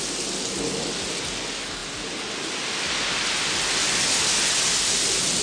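Steady, even hiss of background noise with no distinct events, opened by a single short click.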